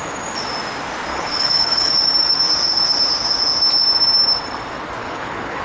ул. Вавилова, строение, Москва, Россия - On Vavilova street
On Vavilova street near Gagarinsky shopping center, where there is a pedestrian crossing. You can hear cars driving on wet asphalt, the snow is melting. Warm winter. Evening.
Центральный федеральный округ, Россия